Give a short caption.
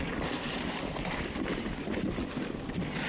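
Mountain bike riding noise picked up by a handlebar-mounted camera: tyres rolling over dry leaves and dirt, with short knocks and rattles from the bike over rough ground.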